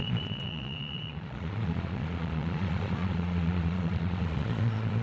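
Personal watercraft (jet ski) engines running at idle close by, a steady low rumble, with wind on the microphone. A high steady tone sounds for about a second near the start.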